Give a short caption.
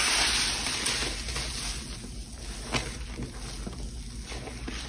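Frothy, sudsy cleaning-product water being sloshed and squelched.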